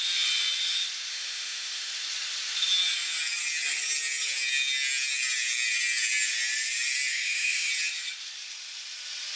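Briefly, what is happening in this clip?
Angle grinder with a cutoff disc cutting through square steel tubing: the motor keeps up a steady high whine.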